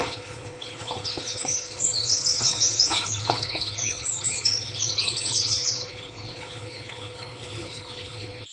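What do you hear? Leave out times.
Birds singing without pause, a dense chatter of short high calls.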